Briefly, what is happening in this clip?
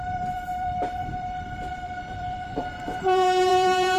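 Air horn of an oncoming train, one long held blast over the rumble of the train running.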